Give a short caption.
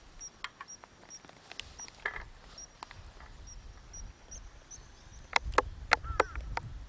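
A few light rustles of a plastic zip-top bag being handled.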